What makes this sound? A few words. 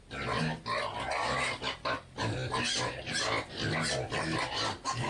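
pig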